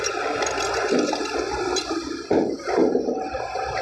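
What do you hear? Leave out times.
Small crawler bulldozer and dump truck working loose soil: diesel engines running under a steady rushing, scraping noise of earth being pushed.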